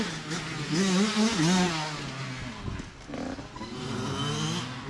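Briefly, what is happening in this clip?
Youth dirt bikes racing past one after another, their engines revving hard, the pitch climbing and dropping over and over with throttle and gear changes. The sound swells as each bike comes near and fades as it goes by.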